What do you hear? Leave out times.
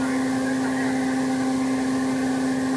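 Air-conditioning system of a Sany crane running while it is recharged with refrigerant: a steady machine hum with one strong even tone and a hiss over it, unchanging throughout.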